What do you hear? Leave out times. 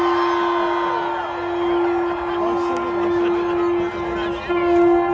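Ship's horn sounding one long continuous blast.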